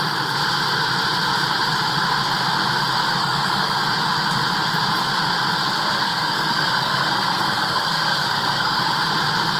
Recording of water flowing from a pipe using Korg CM300 contact mic and H6 recorder.